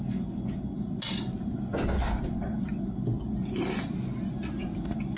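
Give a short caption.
Cutlery clinking and scraping on china plates during a meal, a scattering of sharp clinks.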